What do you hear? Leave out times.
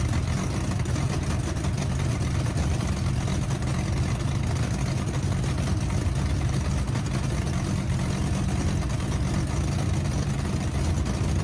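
Fresh 959 Pat Musi Racing big-block engine in a Pro Mod drag car running on its first start-up, idling steadily and loudly throughout.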